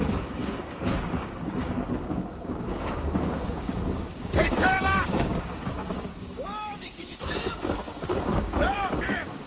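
Steady heavy rain with a rumble of thunder right at the start. About halfway through and again near the end come several short, high-pitched cries that rise and fall.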